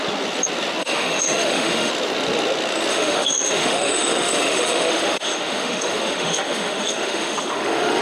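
Busy exhibition-hall hubbub: many people talking at once in a big hall, a steady murmur with no single voice standing out. A few faint, short, high chirps come through it.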